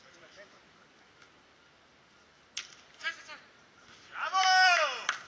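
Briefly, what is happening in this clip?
Beach volleyball in play.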